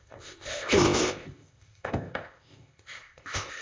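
Handling of a wooden beehive box and a metal speed square: irregular scrapes and knocks of metal and wood rubbing together, the loudest a rub about a second in.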